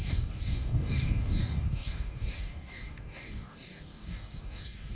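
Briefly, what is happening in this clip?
Spinning reel being cranked to retrieve a lure.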